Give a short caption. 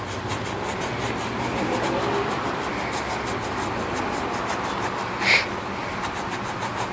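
Paintbrush strokes scratching and rubbing across a stretched canvas.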